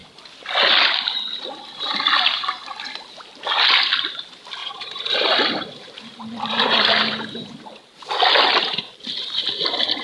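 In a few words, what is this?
water splashing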